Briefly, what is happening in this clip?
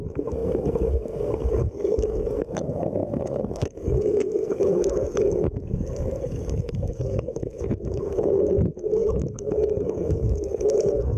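Muffled underwater water noise from a camera held beneath the surface by a swimming snorkeler: continual sloshing and low rumbling over a steady hum.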